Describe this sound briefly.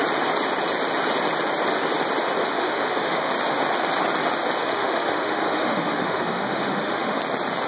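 Hailstorm: hail falling hard, a dense, steady patter of hailstones hitting the ground.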